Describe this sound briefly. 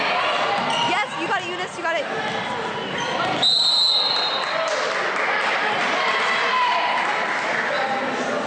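Basketball game in a gym: a ball bouncing on the hardwood under continuous spectator voices and shouts.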